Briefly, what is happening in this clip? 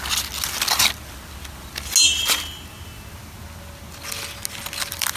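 Scattered soft knocks and rustles of lettuce leaves being picked by hand into a stainless steel bowl.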